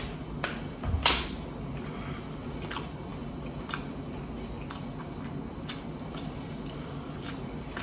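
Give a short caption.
Eating sounds from a man working through baked chicken legs by hand: small wet clicks and smacks of chewing and of meat pulled from the bone.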